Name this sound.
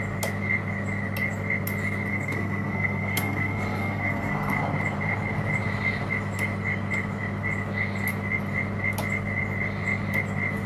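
insect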